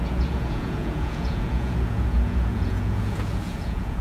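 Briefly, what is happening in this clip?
Steady low rumble of distant traffic, with scattered short, high chirps over it.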